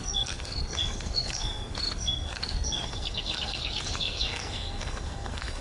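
A songbird singing: short whistled notes repeated about twice a second, breaking into a fast trill about halfway through. Footsteps on a dirt path sound underneath.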